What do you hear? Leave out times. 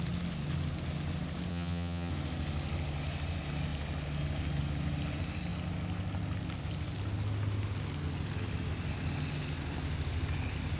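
Steady low rumble under a soft, even hiss of water splashing from a small lake fountain.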